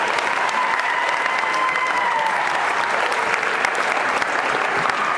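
Crowd clapping and cheering in a gymnasium, with one voice holding a long cheer in the first half.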